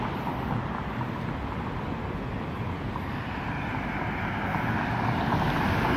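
City street traffic under wind buffeting the microphone. Tyre and engine noise from approaching cars grows louder in the second half.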